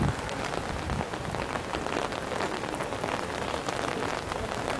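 Rain falling, with many separate drops ticking sharply against an even hiss.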